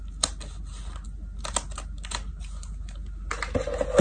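Clear plastic snack bag being handled and cut open with scissors: a handful of separate sharp clicks with faint crinkling in between.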